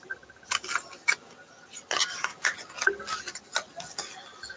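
Trading cards being handled and squared up: a scatter of light clicks and rustles as the cards are tapped and slid against each other.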